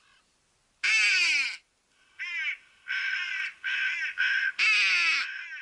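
Hooded crows cawing: a long, harsh caw falling in pitch about half a second in, then a quick series of shorter caws with another long falling caw about four and a half seconds in.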